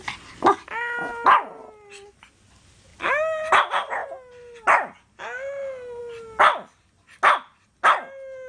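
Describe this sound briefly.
Shih tzu puppy barking.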